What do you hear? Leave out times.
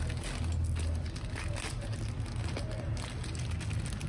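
Plastic bag and wrapping crinkling and rustling as it is handled and pulled off a new exhaust silencer, with many small scattered clicks.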